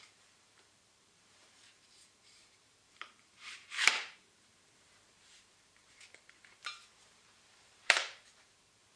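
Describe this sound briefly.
Polymer adjustable buttstock of a WE MSK gas blowback airsoft rifle being worked by hand: sharp plastic clicks and snaps as it slides and locks.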